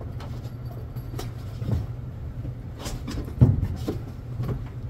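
Low steady room hum with a few faint knocks and taps, the loudest about three and a half seconds in.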